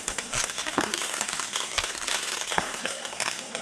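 Fireworks going off: dense crackling, with a few sharp bangs about half a second, two seconds and nearly three seconds in.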